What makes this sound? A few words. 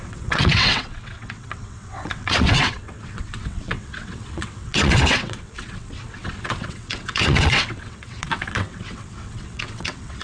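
ATV starter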